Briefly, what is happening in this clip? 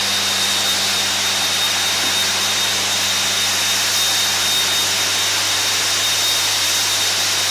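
Loud, steady industrial roar of a smelting furnace in operation while molten metal is tapped from it, with a constant low hum and a thin high whine running under it.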